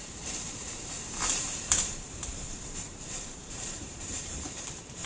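Flux boiling and sizzling in soft swells under a hot soldering iron as solder wire is melted into a bead along a copper-foiled stained glass seam, with a sharp click about two seconds in. Soldering the second side traps the boiling flux, so it bubbles back up through the joint.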